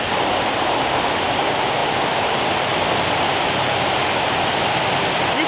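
Steady rush of river water spilling over a low weir, an even hiss that holds the same level throughout.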